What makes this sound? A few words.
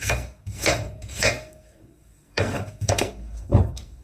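scraping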